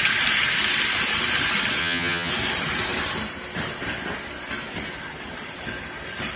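A model train running past on sectional floor track, making a steady rolling rattle of wheels on rails. A single click sounds about a second in, and the noise eases after about three seconds.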